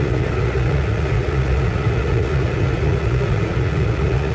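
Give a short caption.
Electric fan running, a steady low hum with a whooshing hiss, so loud.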